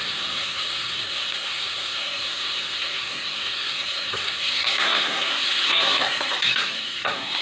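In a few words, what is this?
wok stirring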